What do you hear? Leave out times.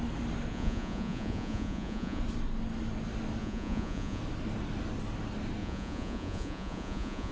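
Cabin noise inside a Solaris Urbino 9 LE battery-electric bus on the move: steady low road and tyre rumble.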